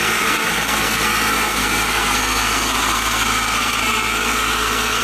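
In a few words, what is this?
bulldozer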